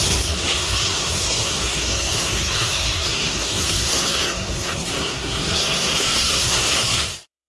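Garden hose spray nozzle spraying water onto an air conditioner's outdoor condenser coil, rinsing cleaner off the dirty coil: a steady hiss of water that stops abruptly near the end.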